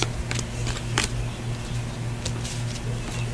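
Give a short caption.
A stack of Donruss Optic football trading cards being flipped through by hand, giving faint slides and small clicks as card slips past card, over a steady low hum.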